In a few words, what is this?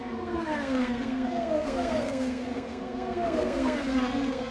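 race car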